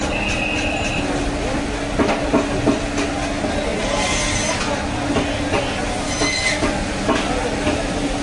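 A steady mechanical hum under irregular knocks and short scrapes as a large silver carp is handled and cut.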